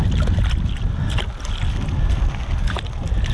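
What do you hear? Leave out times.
Wind rumbling on the microphone, with scattered sharp clicks and knocks throughout.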